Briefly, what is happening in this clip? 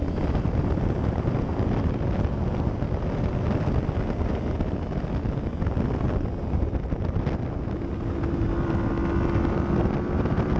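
2015 Yamaha R1's crossplane inline-four engine running under way, its pitch rising and falling with the throttle, buried in heavy wind rush on the bike-mounted microphone.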